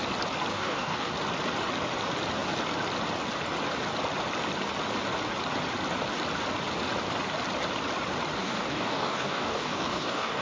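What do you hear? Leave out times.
Mountain stream rushing and splashing over boulders and stones, a steady, even rush of water.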